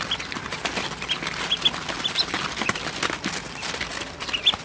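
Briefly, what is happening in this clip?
A brood of Muscovy ducklings peeping, many short high peeps overlapping irregularly, with light clicks and scuffling from the chicks moving over the litter.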